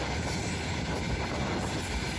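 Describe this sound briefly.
Container flat wagons of a freight train rolling past: a steady rumble of steel wheels on the rails, with scattered sharp high-pitched clicks and squeals from the wheels.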